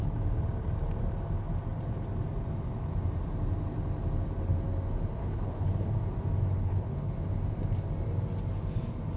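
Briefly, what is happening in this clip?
Jaguar XE's 2.0-litre 180 hp four-cylinder diesel running at very low speed, heard from inside the cabin as a steady low rumble.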